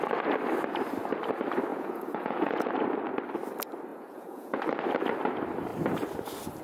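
Fireworks display: dense, rapid crackling and popping of bursting shells, easing off a little just before halfway, then picking up again with a sudden louder burst.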